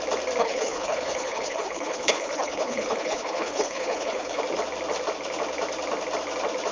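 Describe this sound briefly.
Electric sewing machine running steadily at speed, stitching fabric being fed under the needle.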